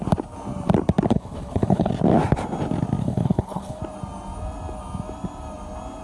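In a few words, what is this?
electric reel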